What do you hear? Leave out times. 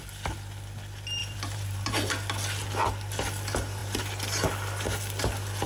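Wooden spatula stirring rice and toasted vermicelli in melted butter in a nonstick pan: a light sizzle with irregular scrapes and taps of the spatula against the pan. A steady low hum runs underneath.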